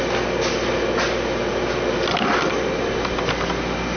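Camera being handled and moved, a brief rustle about halfway through and a few light clicks, over a steady mechanical hum from the shop.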